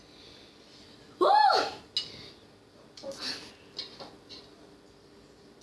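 Fork and spoon clicking against a ceramic plate while noodles are eaten. About one and a half seconds in comes a short, high vocal cry that rises and falls in pitch, a reaction to the spicy food.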